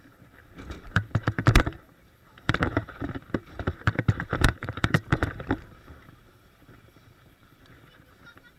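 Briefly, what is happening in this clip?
Mountain bike riding over concrete skatepark ramps.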